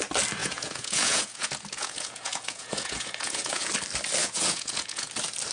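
Parcel tape and a strip of cardboard being peeled and ripped off the top of a cardboard box: continuous crinkling and tearing, loudest about a second in.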